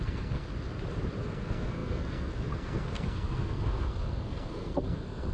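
Strong wind buffeting the microphone in a steady low rumble, with choppy water washing against the shoreline rocks.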